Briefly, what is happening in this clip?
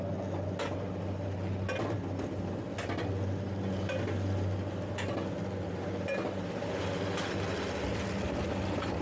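Mountain-coaster cart moving slowly up its metal rail.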